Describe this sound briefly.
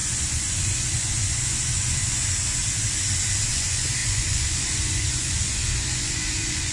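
Amada ENSIS 3015AJ fiber laser cutting machine running: a steady low rumble with a high hiss of assist gas at the cutting head.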